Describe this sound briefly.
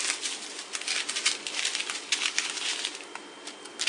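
Small zip-lock plastic bags of square resin diamond-painting drills crinkling as they are handled, with the drills shifting inside.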